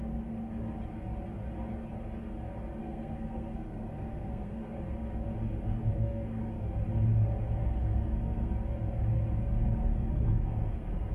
Joneliškės, Lithuania, swaying sign
LOM geophone on a metallic sign swaying in a wind. low frequencies